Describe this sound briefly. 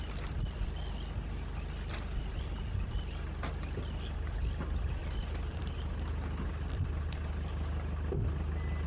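A steady low hum from an idling vehicle engine.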